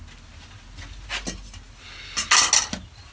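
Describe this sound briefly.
Tools being handled on a plywood workbench: a few light clicks and knocks.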